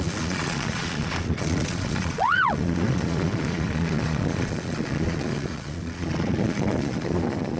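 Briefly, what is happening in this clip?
Wind buffeting the microphone over the scrape of skis sliding on packed snow.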